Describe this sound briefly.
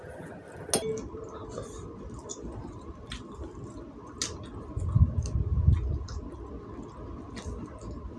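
Fingers pulling apart a cooked quail, with scattered small sharp clicks and crackles as it tears.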